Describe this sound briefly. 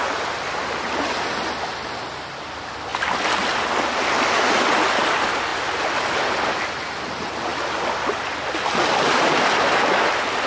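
Ocean surf: waves washing in and drawing back.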